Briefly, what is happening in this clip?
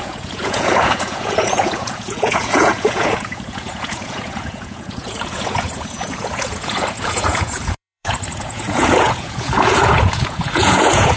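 Small waves lapping on a sandy shore in irregular, uneven surges, with wind on the microphone.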